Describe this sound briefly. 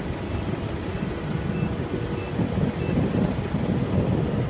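Kubota rice combine harvester running steadily while it cuts and threshes rice: a low engine hum under a loud, dense rush of threshing machinery.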